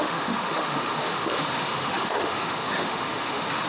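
Steady outdoor background noise with a few faint knocks and one sharp knock a little over two seconds in.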